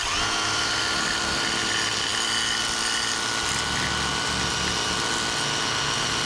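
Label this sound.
pressure washer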